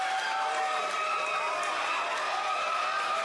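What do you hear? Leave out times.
Ringside crowd shouting and cheering, many voices over one another, right after a knockout.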